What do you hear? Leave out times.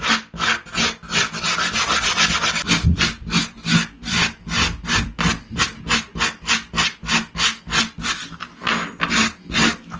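Steel side cutters biting rivet heads off a rusty sword tang: a few sharp, separate clicks.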